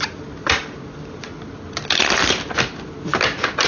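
A miniature tarot deck being shuffled: scattered sharp card snaps, with a denser run of card noise lasting about half a second around the middle and a quick string of snaps near the end.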